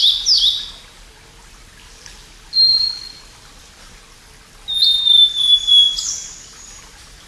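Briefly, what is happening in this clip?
Male blue-and-white flycatcher singing.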